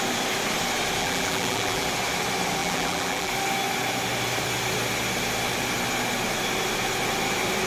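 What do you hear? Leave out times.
Compact walk-behind floor scrubber running steadily across a hardwood floor: an even motor whine over rushing brush and suction noise as it cleans up the dust left from abrading the old finish.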